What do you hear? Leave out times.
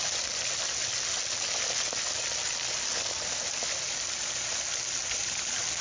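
Pond fountain's spray falling back onto the water: steady splashing with a high hiss.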